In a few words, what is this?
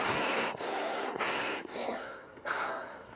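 breathing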